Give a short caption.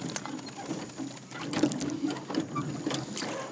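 Scattered light knocks and splashes from an oar being worked in a small aluminium rowboat.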